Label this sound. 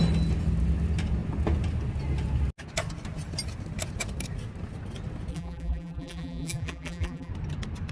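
metal clinks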